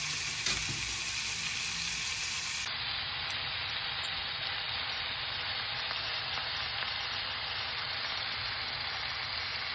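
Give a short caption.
Sliced tomatoes and onions sizzling steadily in a frying pan.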